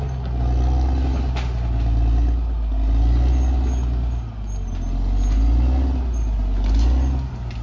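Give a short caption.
CAT D6R XL bulldozer's diesel engine working under load.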